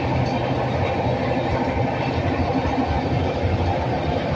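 Express passenger train running along the track: a steady, low rumble of wheels and carriages.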